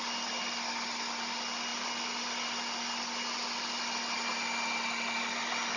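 Electric food processor running continuously, its motor giving a steady hum as it grinds a wet coriander and mint chutney paste.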